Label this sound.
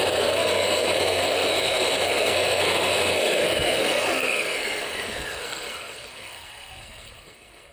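circular saw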